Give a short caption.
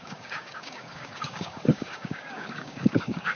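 Two dogs, one of them a Great Dane, play-wrestling, with a few short, low growls and scuffles scattered through.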